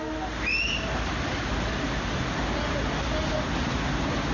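Sri Lanka Railways diesel locomotive's horn blowing, cutting off under half a second in, followed by a short rising chirp. After that comes steady heavy rain hiss over the low rumble of the approaching locomotive.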